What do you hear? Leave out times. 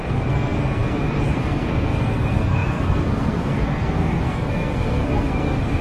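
Steady city street ambience: a low rumble of road traffic with passers-by talking indistinctly.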